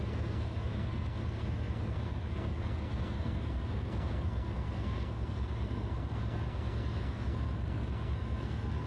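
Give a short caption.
BNSF GE diesel freight locomotives and a double-stack intermodal train running past with a loud, steady low rumble.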